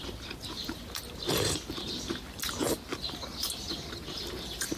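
Eating from a glass bowl of iced milk dessert: a spoon and ice knocking lightly against the glass in scattered clicks, with a short burst of chewing about a second in.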